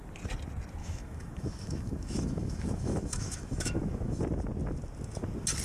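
Wind buffeting the microphone, a loud, steady low rumble, with a few short scrapes and crunches from footsteps on pebbly beach sand now and then.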